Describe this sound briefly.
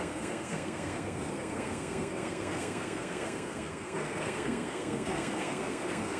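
R62A subway car running through the tunnel, heard from inside the car: a steady rumble of wheels on rail with faint clicking over the rail joints. The noise grows louder as the train gathers speed.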